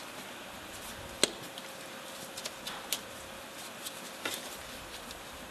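Gloved hands working a rubber steering-rack boot onto a tie rod, making a few sharp clicks, the loudest about a second in. A faint steady hum runs underneath.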